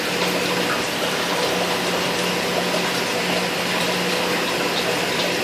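Steady background hiss with a low, even hum running under it, and no other events.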